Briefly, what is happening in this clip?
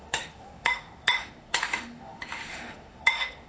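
A metal spoon clinks and scrapes against a ceramic bowl as a sago-and-coconut mixture is scooped out into a glass dish.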